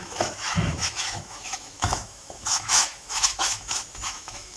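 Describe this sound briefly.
Wooden spatula scraping and knocking against a nonstick frying pan as gözleme are turned and pressed while frying.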